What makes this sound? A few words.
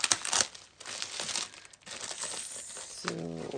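packaging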